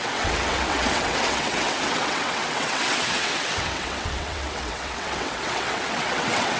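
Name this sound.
ocean waves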